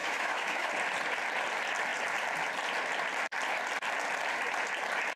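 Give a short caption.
Audience applauding steadily.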